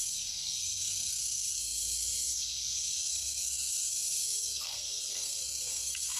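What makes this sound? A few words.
insects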